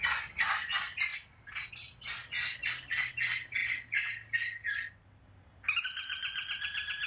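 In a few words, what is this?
bird deterrent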